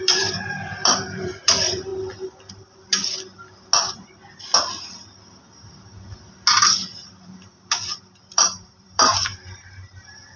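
Metal spatula knocking and scraping against a wok while stirring chicken pieces in simmering water: about ten sharp clacks at irregular intervals, most of them in the first half.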